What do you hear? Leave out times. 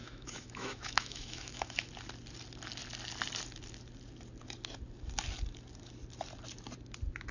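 Plastic packaging crinkling and tearing by hand: a taped plastic poly mailer being pulled open.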